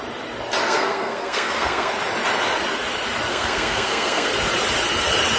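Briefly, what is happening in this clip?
R160 subway train pulling into an underground station, its rumble and rail noise swelling as it approaches.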